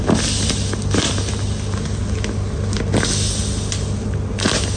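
A tape-covered paper squishy being squeezed and handled in the hand: the paper and tape crinkle, with about five sharp crackles, the loudest near the end.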